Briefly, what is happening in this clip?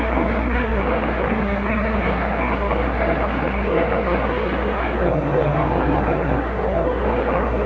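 Received signal from a Yaesu FT-2000D HF transceiver's speaker: steady static hiss with several whistling heterodyne tones.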